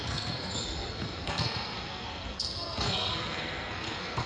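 Volleyballs being hit and bouncing on a hardwood gym floor: several sharp thuds, with short high squeaks and players' voices echoing in a large hall.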